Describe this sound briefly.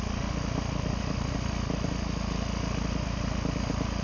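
Yamaha YZ450F dirt bike's four-stroke single-cylinder engine running under way, its revs rising and falling repeatedly with the throttle.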